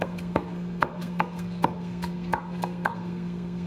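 Chef's knife chopping onion on a wooden cutting board: about ten quick, uneven knife strikes against the board, stopping about three seconds in.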